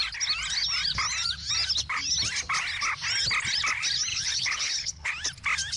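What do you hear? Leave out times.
Dense, loud chorus of many small birds chirping and twittering over one another without a break: a bird-lure (suara pikat) recording played to draw all kinds of birds in.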